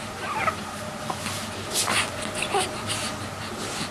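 Newborn baby making a few faint short squeaks, each falling in pitch, with a soft click about two seconds in.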